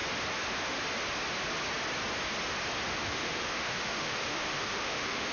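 Steady, loud hiss like static, with no voices or other events while the crowd keeps a minute of silence.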